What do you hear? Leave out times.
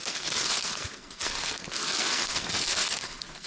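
Footsteps crunching through dry leaf litter at a steady walking pace.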